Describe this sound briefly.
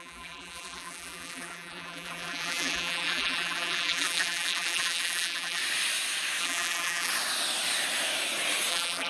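Model jet turbine (JetMunt VT80) running with a loud rushing noise and a high whine.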